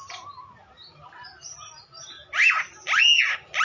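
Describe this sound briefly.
Caged Javan myna calling: a few soft chirps.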